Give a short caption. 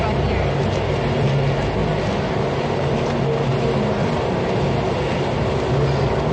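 A steady low mechanical drone, like an engine running, with faint voices of people around it.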